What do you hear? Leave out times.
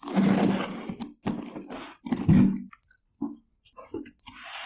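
Plastic shrink wrap on a smartphone box being torn and crumpled off by hand, in repeated bursts of crinkling, with a few knocks of the box being handled.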